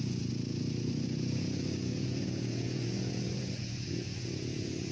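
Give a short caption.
An engine passing close by.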